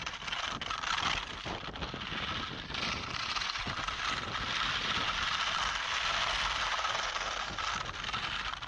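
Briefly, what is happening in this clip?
Skis sliding over hard, wind-crusted snow, a continuous scraping hiss that flickers with the texture of the surface, with wind buffeting the microphone underneath.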